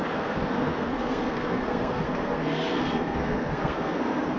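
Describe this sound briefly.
Steady wind rush and riding noise on an action camera's microphone from an e-mountain bike moving along, with a few faint ticks; the Bosch Performance Line motor is hardly audible.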